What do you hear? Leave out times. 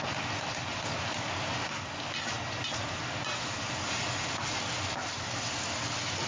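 Ground beef and shrimp sizzling in a stainless steel skillet as they are stirred, a steady frying hiss dotted with scattered sharp ticks and pops.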